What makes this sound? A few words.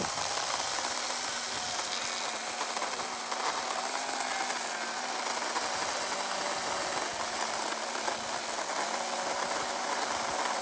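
chainsaw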